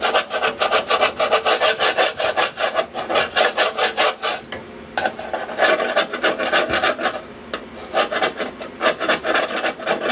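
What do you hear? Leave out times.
Hand scraper rasping over the rusted top of a steel electrical box in rapid back-and-forth strokes, with a few short pauses: scraping off loose rust down to the remaining metal.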